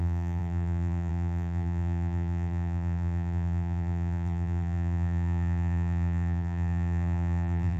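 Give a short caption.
Massey Ferguson GC1710 compact tractor's three-cylinder diesel running steadily while its backhoe digs at a tree stump, the engine note swelling a few times as the hydraulics take load.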